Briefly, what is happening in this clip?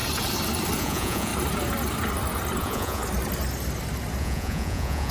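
Road traffic on a wet street: a steady low engine rumble.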